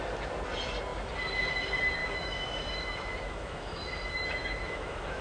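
Steel wheels of a train moved by an EMD SW8 switcher squealing against the rails over the low rumble of the rolling train. The high squeal comes in about one and a half seconds in and fades in and out.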